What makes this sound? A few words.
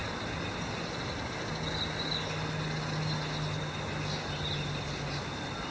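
distant engine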